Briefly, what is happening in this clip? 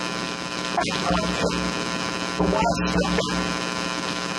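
Steady electrical mains hum with a buzzy edge from the sound system, with a few faint, brief irregular sounds breaking in now and then.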